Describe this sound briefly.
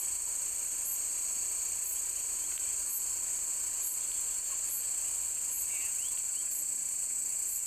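A steady high-pitched insect buzz.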